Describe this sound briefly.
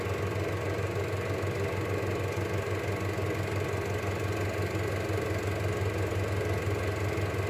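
Cine film projector running steadily: a constant motor hum with the fast, even clatter of the film mechanism.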